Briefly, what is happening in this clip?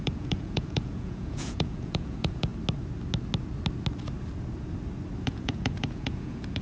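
Stylus tapping and clicking on a tablet's glass screen during handwriting.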